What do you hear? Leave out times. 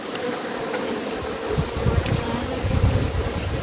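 Honeybees buzzing steadily over an open hive.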